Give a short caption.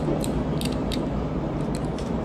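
Plastic gel-nail soak-off clip being handled: a scatter of light, sharp clicks over a low, steady room hum.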